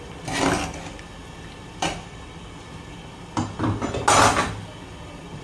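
Pots, pans and metal utensils clattering: a handful of separate knocks and scrapes with quiet between them. The loudest, sharpest clatter comes a little past the middle.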